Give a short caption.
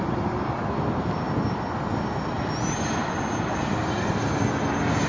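Twin electric ducted fans of a radio-controlled Su-30 model jet: a steady rushing sound with a thin high whine, growing slowly louder as the jet comes closer.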